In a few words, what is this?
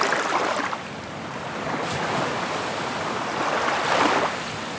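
waves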